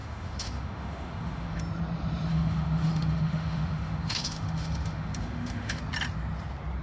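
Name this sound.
tent poles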